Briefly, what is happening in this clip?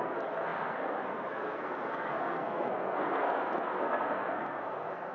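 Boeing 787-8 jet airliner's Rolls-Royce Trent 1000 turbofans at takeoff power, a steady jet roar.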